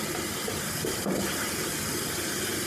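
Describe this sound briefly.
Bathroom tap running steadily into the sink.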